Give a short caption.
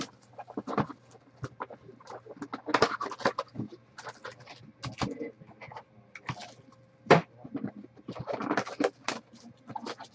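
Foil trading-card pack wrappers crinkling and rustling as the packs are handled and torn open: a run of short, irregular crackles.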